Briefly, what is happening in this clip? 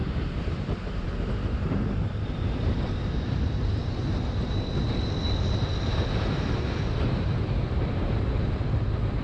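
Steady wind rush buffeting the microphone of a moving Kymco KRV 180 scooter, with the scooter's engine running underneath.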